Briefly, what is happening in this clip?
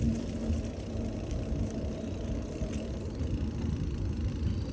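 Bicycle rolling along a paved trail: a steady low rumble of tyres on the surface with wind on the microphone, a little louder in the first moment.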